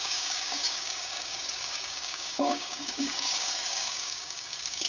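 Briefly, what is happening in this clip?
Marinated mutton pieces sizzling and spitting in hot oil with fried onions in a metal kadai as they go in and are stirred.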